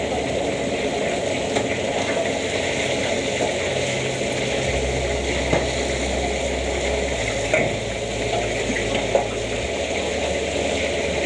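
Food deep-frying in a large wok of hot oil, a steady sizzling crackle, with a metal ladle stirring and knocking in the wok now and then.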